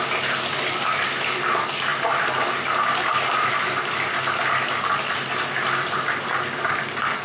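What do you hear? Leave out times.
Flour-coated chicken pieces deep-frying in hot oil in a pot: a steady sizzle with crackling spatters.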